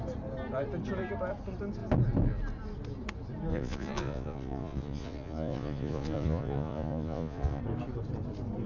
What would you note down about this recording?
open air pub in the middle of small garden colony.